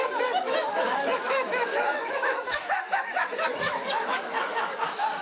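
Audience laughing, many voices together, with a sharp click about two and a half seconds in.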